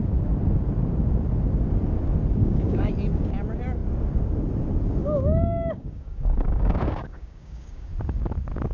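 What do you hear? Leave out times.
Wind rushing over a camera microphone in flight under a tandem paraglider: a steady low roar of buffeting.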